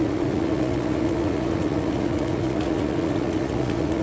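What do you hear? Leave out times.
Diesel engine of a Peterbilt semi truck heard from inside the cab while driving.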